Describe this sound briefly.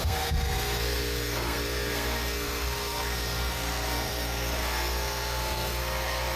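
Electric dog grooming clippers fitted with a #7 blade running steadily through the coat, a constant hum.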